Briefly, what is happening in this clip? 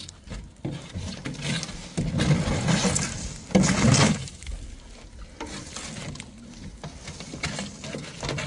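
Sand and gravel being swept and scraped across a metal truck bed with a bundle of dry twigs and a flat wooden board.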